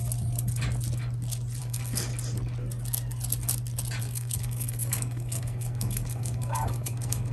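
Kittens playing on a fabric blanket: light scratching and pattering of small paws and claws on cloth, over a steady low hum. One short squeak near the end.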